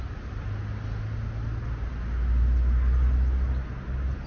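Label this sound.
traffic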